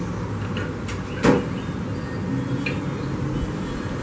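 A few sharp clicks and clinks of steel pliers against a glass jar while a drill bit is fished out of the jar, the loudest about a second in, over a low steady hum.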